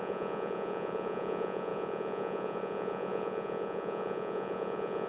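An O scale model diesel locomotive running in place on roller stands, its wheels turning on the rollers. It makes a steady mechanical running sound with a fast, even pulse.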